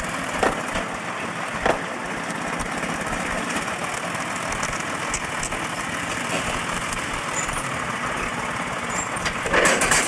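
Crawler loader's engine running steadily, with a few brief knocks and a louder burst of noise near the end.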